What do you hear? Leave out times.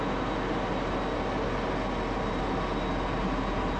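Axelson lathe running.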